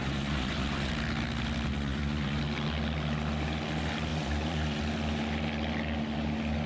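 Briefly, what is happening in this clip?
Piston engines and propellers of light single-engine taildragger planes taking off from a grass strip, a loud, continuous drone.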